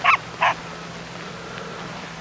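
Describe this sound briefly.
Five short animal calls, each a brief sharp yelp.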